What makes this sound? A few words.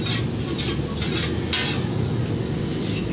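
frying pan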